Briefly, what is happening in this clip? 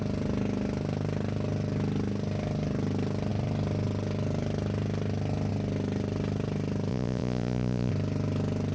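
Engine of a motorized outrigger boat (bangka) running steadily as the boat travels, a constant loud drone.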